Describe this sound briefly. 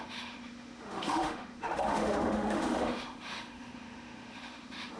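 Homemade electric RC boat's propeller churning bathtub water in four throttle surges.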